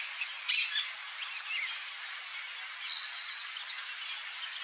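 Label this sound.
insects and birds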